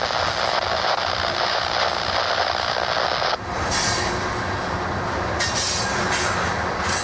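Norfolk Southern train rolling past, its cars' steel wheels running loud on the rails. The sound changes abruptly about three and a half seconds in, dropping to a steadier rumble with intermittent high hissing.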